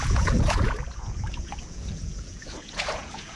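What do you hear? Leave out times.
Shallow muddy water sloshing and splashing as a fishing net and a hand landing net are worked through it, with a few sharp knocks.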